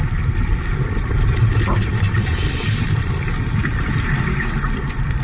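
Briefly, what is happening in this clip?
Underwater sound on a scuba dive.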